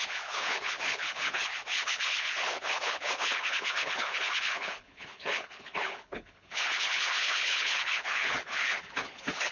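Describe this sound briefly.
Hand-scrubbing a rough, gritty floor with soapy suds in fast circular strokes: a continuous rasping scrub, broken by a few short pauses.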